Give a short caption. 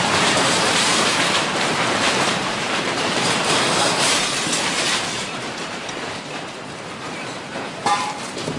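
Earthquake shaking: a loud, continuous rumbling and rattling as buildings and loose fittings shake.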